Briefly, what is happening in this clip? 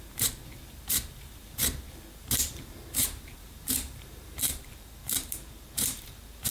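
Wooden pencil being twisted in a small handheld blade sharpener, the blade shaving the wood and graphite.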